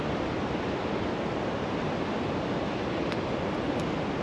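Steady rushing of a flowing river, with a couple of faint crackles from a wood campfire around the middle.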